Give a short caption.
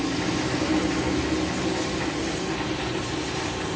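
Lathe cutting bit squealing against a spinning cast-iron Ford Ranger brake rotor as its face is resurfaced, a steady high-pitched squeal over the lathe's running hum.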